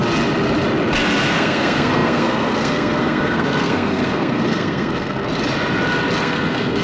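A loud, steady mechanical rumble with a few faint held tones over it.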